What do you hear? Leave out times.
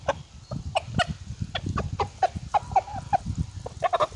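A flock of chickens clucking in short, rapid, soft calls while they peck at food.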